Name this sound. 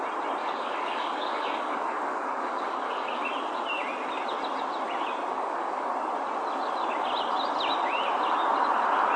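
bird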